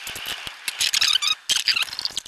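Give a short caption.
Metal cans, plastic bottles and cartons clattering and clinking against each other and the sink as they are handled and rinsed for recycling.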